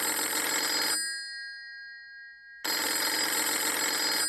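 Old-style telephone bell ringing in two long rings separated by a pause of nearly two seconds, with a sharp click right at the end.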